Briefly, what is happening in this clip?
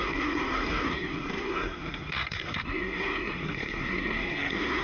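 Dirt bike engine heard from on board while riding a rough trail, its revs rising and falling constantly with throttle and gear changes.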